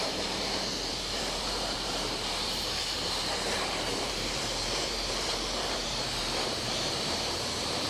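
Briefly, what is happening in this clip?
Self-serve car wash high-pressure wand spraying soapy water onto a motorcycle: a steady, even hiss of spray.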